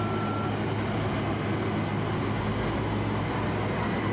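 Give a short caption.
Heavy diesel dump truck and asphalt paver engines running.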